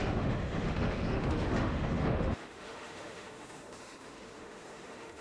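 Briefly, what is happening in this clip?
Wind buffeting the action-camera microphone as a mountain bike rolls down stone paving, with frequent short rattles and knocks from the bike over the stones.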